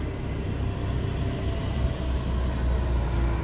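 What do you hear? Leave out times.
Road tourist train, its engine-driven tractor pulling a line of open carriages past along the street, running steadily with a low rumble and street-traffic noise.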